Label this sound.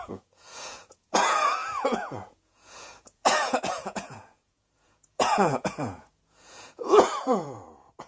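cough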